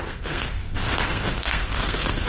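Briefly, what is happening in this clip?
Plastic packaging bag crinkling and rustling as it is handled and pulled open by hand, with scattered small crackles. The bag holds a coiled braided oil-cooler line.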